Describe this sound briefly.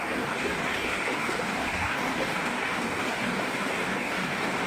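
Shallow stream water running steadily over stones.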